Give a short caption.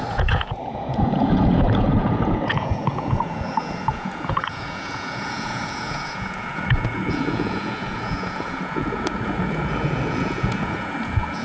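Scuba diver breathing on an open-circuit regulator underwater.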